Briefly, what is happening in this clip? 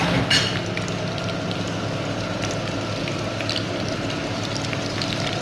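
Chopped onion frying in hot red palm oil in a metal pan: a steady sizzle with light crackles.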